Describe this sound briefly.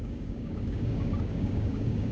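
Steady low rumble of a car driving along a highway, its road and engine noise heard from inside the moving vehicle.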